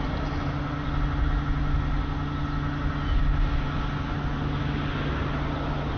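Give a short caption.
A steady low mechanical hum, like an engine or motor running at idle.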